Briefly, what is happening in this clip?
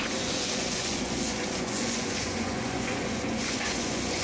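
Large plastic-wrapped bales being handled and loaded, with plastic crinkling and rustling and a few sharp knocks, over a steady mechanical hum.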